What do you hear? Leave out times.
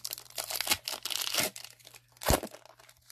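Foil wrapper of a Pokémon TCG booster pack being torn open and crinkled.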